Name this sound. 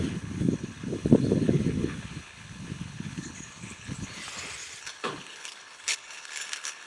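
wind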